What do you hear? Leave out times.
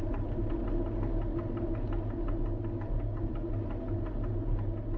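Steady low hum of a car's engine and tyres, heard from inside the cabin while driving slowly.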